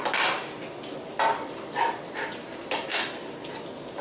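Metal kitchen tongs clinking against a wok and scraping through spiralised daikon noodles, about six short, sharp clinks spread over three seconds, the loudest near the start.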